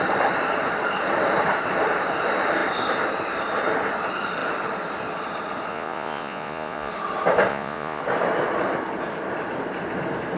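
Keihin-Tohoku Line E233-series electric train running and slowing into a station, a steady rumble of wheels and running gear that eases off. About three-quarters of the way in comes a short sharp sound, followed by a few softer ones.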